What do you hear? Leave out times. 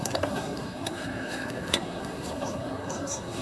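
Scattered light clicks and knocks from a hand handling gear right at the microphone, over a faint steady background hum.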